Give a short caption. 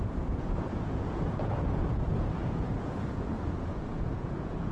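Sea swell washing and breaking over a rocky shore ledge, mixed with wind buffeting the microphone.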